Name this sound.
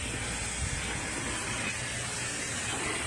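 vacuum cleaner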